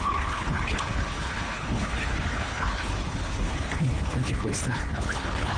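Outdoor street background with faint, brief fragments of a low voice and a few light clicks.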